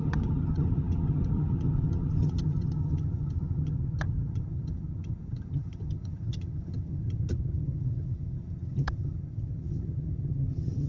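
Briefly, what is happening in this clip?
Car driving at city speed: a steady low rumble of road and engine noise, with a few faint clicks.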